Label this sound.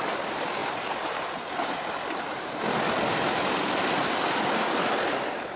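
waves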